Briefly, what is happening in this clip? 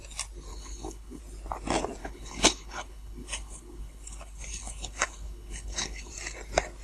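Hobby knife cutting through the polystyrene ceiling-tile foam of a model airplane's fuselage: faint, irregular crunching and scratching clicks.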